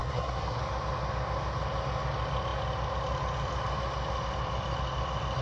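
Diesel engine of farm harvest machinery running steadily, with a low, even throb and a steady whine above it.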